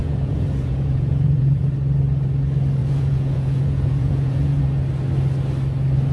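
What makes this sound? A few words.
boat engine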